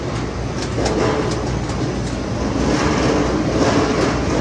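Potato brush-roller washing and peeling machine running steadily, with a few sharp knocks about a second in as a bucket of potatoes is tipped into it.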